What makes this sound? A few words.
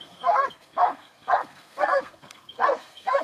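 dog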